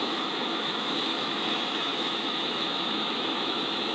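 Handheld propane torch with a soldering tip burning with a steady hiss, its flame heating a heavy copper cable lug to melt and flow solder.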